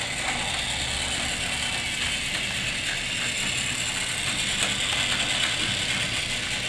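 Plarail Taiwan High Speed Rail 700T toy train running on plastic track: its battery-powered motor and plastic gearbox give a steady, high-pitched whirring clatter.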